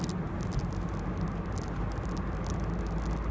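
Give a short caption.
Peugeot 206 1.4 HDi eight-valve common-rail turbo diesel heard from inside the cabin while driving: a steady low engine drone and tyre rumble.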